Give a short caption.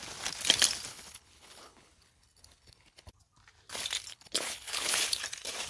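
Lump charcoal poured from a sack into an earth pit.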